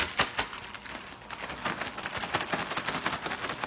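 Zip-top plastic bag full of zucchini sticks and dry fish-fry breading being shaken hard, crinkling and rattling in rapid strokes as the breading coats the zucchini.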